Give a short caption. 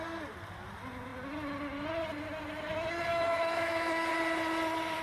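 HobbyKing Swordfish RC speedboat's 1800KV brushless electric motor whining at speed, a steady high buzz.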